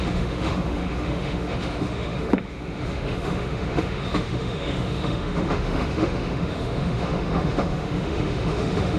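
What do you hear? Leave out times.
A 1992 Morrison-Knudsen 3200-series CTA rapid-transit car running along the track, heard from inside the car.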